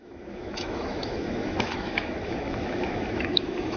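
Steady low outdoor rumble that fades in over the first second, with a few faint clicks and knocks.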